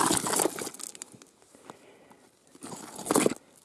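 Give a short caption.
Gloved hands handling and shifting chunks of quartz: irregular scrapes and crunches of rock against rock and dry leaf litter.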